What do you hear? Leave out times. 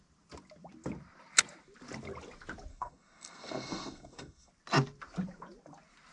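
Water lapping and slapping against the hull of a small drifting boat, with scattered knocks and clicks from the boat and gear.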